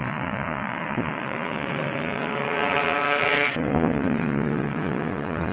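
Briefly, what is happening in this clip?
Highway traffic passing close by: a steady stream of motorcycles and other road vehicles.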